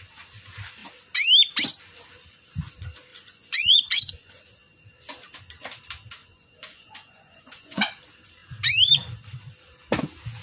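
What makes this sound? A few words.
songbird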